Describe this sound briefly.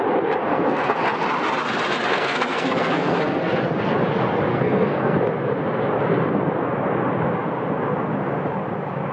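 Loud, continuous jet engine noise from the Blue Angels' F/A-18 Hornets flying over in formation and peeling off.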